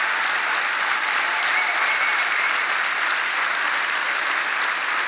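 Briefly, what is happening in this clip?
A large audience applauding, the clapping sustained at an even level without a break.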